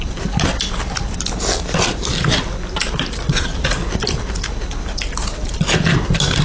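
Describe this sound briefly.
Two people eating ghugni, a soft spiced pea curry, close to a table microphone: chewing and mouth noises, with spoons clicking and scraping against their plates at irregular moments.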